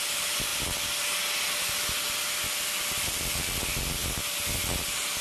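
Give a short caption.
Angle grinder running at a steady whine as its abrasive disc grinds down the teeth of a plastic washing-machine pulsator, trimming them to fit the gearbox shaft.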